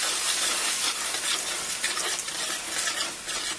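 Chicken broth being poured into a hot margarine-and-flour roux in a large pan, hissing and sizzling steadily as a utensil stirs it. Short scraping strokes of the utensil against the pan become more distinct from about a second in.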